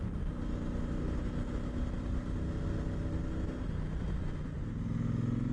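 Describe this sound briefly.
Triumph Bonneville Speedmaster's 1200 cc parallel-twin engine heard from the saddle while riding: the revs climb under throttle, drop sharply at each upshift and climb again, many times over, with spells of steady cruising in between.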